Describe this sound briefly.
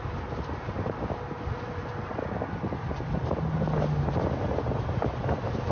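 Wind buffeting the phone's microphone in an open-top convertible on the move, over a low rumble of road and engine noise.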